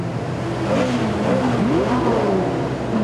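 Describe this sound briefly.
Several sports car engines being revved in salute, their pitch rising and falling over a steady rumble.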